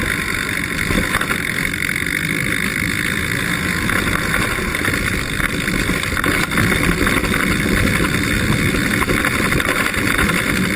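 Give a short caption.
Mountain bike descending a dirt trail, picked up by a seatpost-mounted GoPro Hero2: a steady rush of tyre and wind noise, with the bike rattling over the rough ground.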